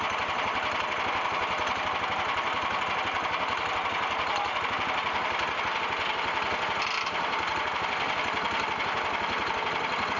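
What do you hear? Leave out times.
Portable band sawmill cutting a log: its small gas engine runs steadily under load while the blade saws through the wood.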